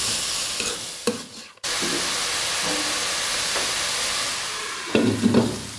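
Vermicelli frying in ghee in a pan: a steady sizzle, with a spatula stirring and scraping through it. The sizzle drops out briefly about one and a half seconds in. Near the end a steel lid clatters in a few quick knocks as it is set on the pan.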